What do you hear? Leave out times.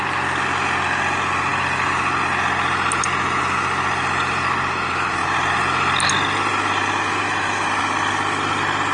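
Ford 4000 tractor's engine running steadily and working hard under the weight of a heavily overloaded sugarcane trolley.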